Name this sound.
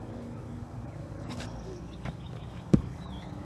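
outdoor ambience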